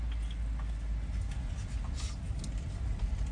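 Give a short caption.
Car driving on a road: a steady low rumble of engine and tyres, with scattered light clicks and rattles.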